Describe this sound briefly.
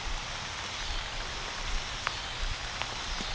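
Steady rain falling on a creek's surface: an even soft hiss with scattered sharp drop ticks.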